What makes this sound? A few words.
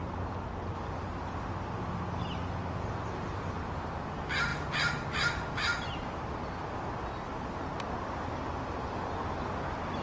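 crow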